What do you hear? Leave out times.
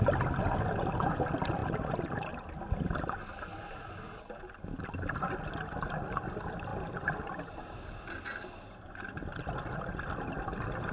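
Scuba diver breathing through a regulator underwater.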